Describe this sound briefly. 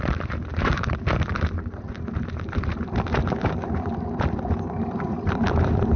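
Bicycle rolling over brick paving.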